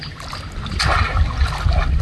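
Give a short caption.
Water sloshing and trickling as a woven bamboo fish trap is lifted out of shallow water and held up, water streaming and dripping from it.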